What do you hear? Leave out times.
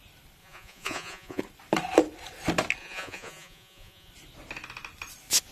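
Hard plastic drone parts and a cardboard box being handled.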